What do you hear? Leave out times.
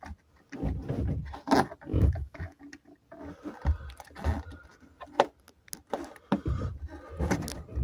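Irregular handling noise: scattered knocks, clicks and rustles as the phone that is filming is moved about and set in place.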